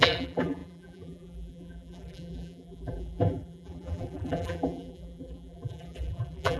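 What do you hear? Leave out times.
Kitchen knife cutting pumpkin and potato on a wooden cutting board.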